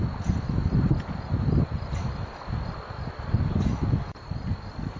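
Steady high-pitched drone of chirping insects, with an uneven low rumble of wind on the microphone beneath it and a single sharp click a little after the middle.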